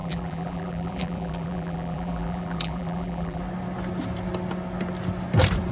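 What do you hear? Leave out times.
Small scattered plastic clicks and taps as a screwdriver and hands work electrical connectors loose at a throttle body, over a steady low hum.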